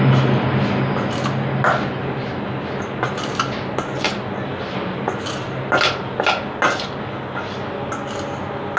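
Metal spoon stirring corn kernels coated in cornflour in a stainless steel bowl: a soft scraping with sharp clinks of spoon on bowl at irregular intervals, several close together about five and a half to six and a half seconds in.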